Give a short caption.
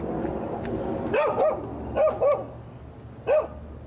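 A dog in a parked car barking loudly in short, sharp barks, about ten of them, many coming in quick pairs.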